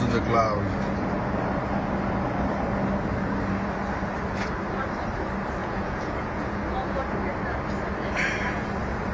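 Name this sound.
aircraft cabin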